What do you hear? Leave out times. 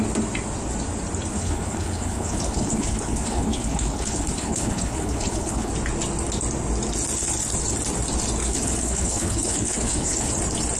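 Spring rolls shallow-frying in hot oil in a pan.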